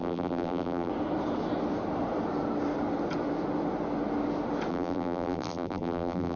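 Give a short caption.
Steady droning hum of a passenger train standing at a station platform.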